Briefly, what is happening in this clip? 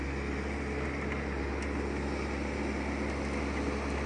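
Hyundai tracked excavator's diesel engine running steadily at working speed.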